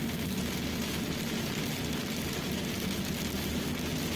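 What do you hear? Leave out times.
Inside a Toyota Rush driving in heavy rain: a steady rush of rain on the car and tyres on the wet road, over a low engine hum that climbs slowly in pitch.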